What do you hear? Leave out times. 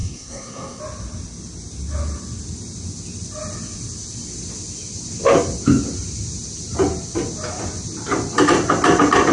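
Hand tools working on a garden tractor's steel frame: scattered metal clicks and clanks.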